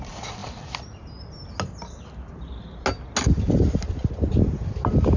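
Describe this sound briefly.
Kitchenware clinking: a few sharp, separate clinks.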